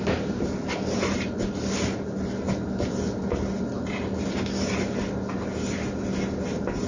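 Fingers smearing vegetable shortening over the inside of a metal baking pan: faint, repeated rubbing and scraping strokes.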